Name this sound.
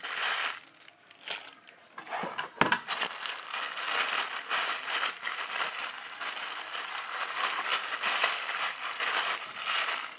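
plastic bag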